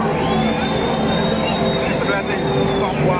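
Large stadium crowd with many voices at once, steady and loud. A high, steady whistle note is held for about two and a half seconds, starting about half a second in.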